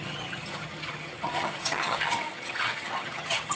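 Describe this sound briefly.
Water running and sloshing in a sink as hands rub and rinse a whole carp.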